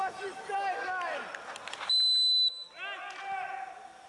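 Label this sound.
whistle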